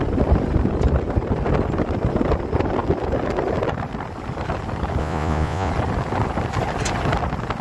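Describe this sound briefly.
Wind buffeting the microphone of a moving vehicle, a rumbling rush with vehicle noise underneath.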